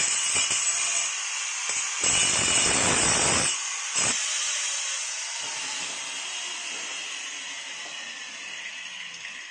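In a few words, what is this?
angle grinder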